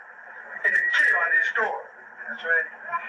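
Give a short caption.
A man's voice speaking in an archived 1994 audio recording played back, thin and narrow like a radio, with a steady high whine underneath.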